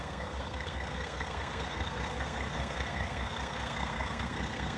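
Diesel semi-truck engine idling with a steady low throb.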